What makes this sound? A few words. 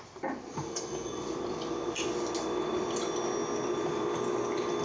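water tap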